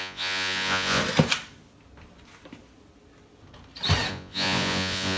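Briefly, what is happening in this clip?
Cordless drill with a nut-driver bit running in two bursts.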